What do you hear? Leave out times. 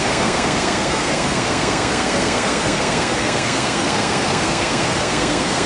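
Mountain stream and waterfalls in a rock gorge: a steady, dense rush of white water.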